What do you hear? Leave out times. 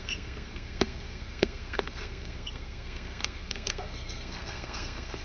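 Scattered light clicks and taps, about a dozen, irregularly spaced over a low steady hum.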